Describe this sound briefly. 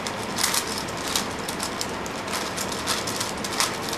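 5x5 Rubik's cube being turned rapidly by hand.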